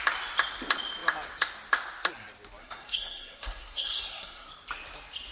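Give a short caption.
Table tennis ball clicking sharply off paddles and table.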